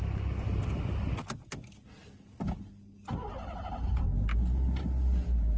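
Daihatsu Copen's engine running with a steady low rumble. About a second in come two sharp clicks and a quieter stretch, then a short whir and a louder low rumble.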